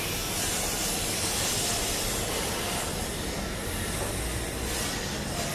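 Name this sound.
knocks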